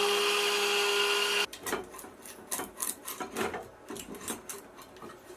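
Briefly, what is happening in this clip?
CNC router spindle running steadily while a tiny end mill cuts fret slots into a wooden guitar neck, with a steady whine and a cutting hiss.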